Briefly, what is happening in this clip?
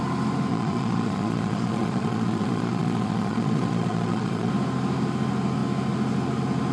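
Steady low mechanical hum, like a fan or small motor running, with a faint even hiss over it and a thin steady whine; it does not change.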